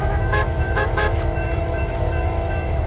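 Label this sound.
train horn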